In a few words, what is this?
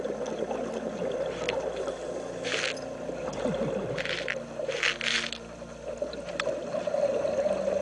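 water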